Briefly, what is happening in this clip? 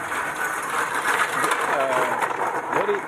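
Voices of passersby talking in a stone-paved street.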